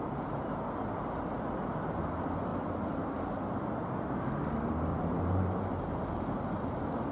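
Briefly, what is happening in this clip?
Dassault Falcon 20 jet passing overhead.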